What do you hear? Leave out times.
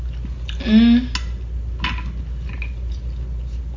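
A person chewing a mouthful of food, with many small wet mouth clicks and smacks.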